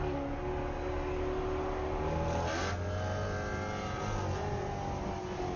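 BMW E93 M3's S65 V8 running through a Dinan exhaust at low speed alongside in traffic; its pitch dips and climbs again about halfway through as the throttle changes.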